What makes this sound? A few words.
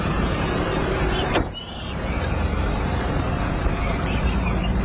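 background noise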